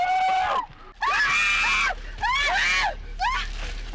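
People screaming inside a car in a car wash: several high shrieks one after another, each rising and falling in pitch. They are shrieking at wash water coming in through a window that has been left open.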